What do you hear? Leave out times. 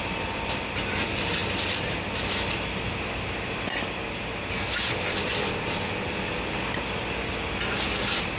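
Aluminium foil crinkling and a metal fork scraping and clinking on a baking tray: a run of short crackles and clicks.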